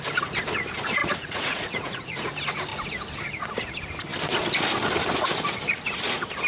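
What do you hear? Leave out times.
Cornish Cross broiler chickens clucking and squawking as they are cornered with a hooked catching stick, with scuffling, rustling and wing flapping.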